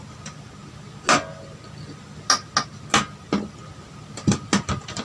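Clicks and taps of an LED backlight strip being seated on the TV's sheet-metal back panel: one sharp click about a second in, four lighter clicks over the next two seconds, then a quick run of small ticks near the end.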